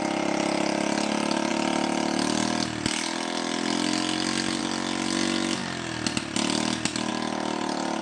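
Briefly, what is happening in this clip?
Small Honda Chaly four-stroke single-cylinder motorbike engine running and held at raised revs, its pitch shifting a few times.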